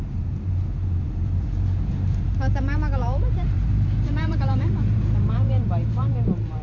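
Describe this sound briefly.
A motor vehicle's engine running close by.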